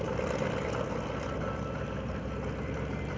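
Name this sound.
aircraft engine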